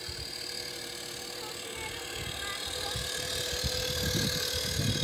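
1:10 scale RC Tatra 148 model truck running as it drives through sand: a steady thin whine from its drive motor and gears, getting louder as it comes closer. A low rumble builds on the microphone over the last second.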